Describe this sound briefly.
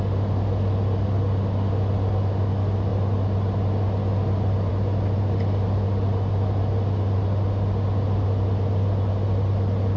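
Steady drone of an ATR 72-600's twin turboprop engines and propellers in flight, heard inside the cockpit: a deep, even hum under a rush of air noise.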